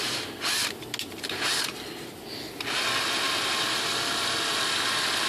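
Cordless drill/driver running at low speed, driving a small screw into a plastic glider tail part. It runs briefly, stops for a few clicks and taps about a second in, then runs steadily again from about three seconds in.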